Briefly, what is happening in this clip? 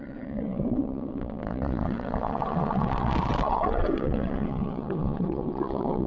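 Underwater sound heard by a submerged camera: a muffled low rumble with gurgling water and bubbles stirred by swimmers kicking around it, and scattered dull clicks and knocks.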